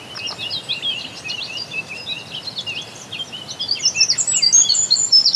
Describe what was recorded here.
Grange is the largest Neolithic stone circle in Ireland. This recording is on the eastern side of the circle with the microphone facing east. The recording was made under a tree and the loudest bird was sitting above us.